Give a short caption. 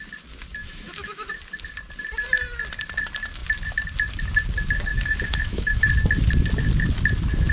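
A herd of goats on the move: a bell tinkles steadily.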